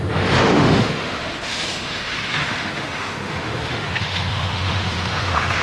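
A loud rush of salt-water spray over an Austin Metro about half a second in, then the steady noise of the car driving with its engine running.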